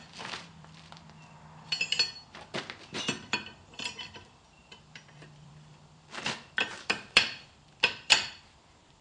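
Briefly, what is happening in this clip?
Hand hammer striking hot, thin steel bar stock against a steel bending jig on an anvil, forming a bend around the jig's pins, each blow ringing metallically. A few scattered blows come first.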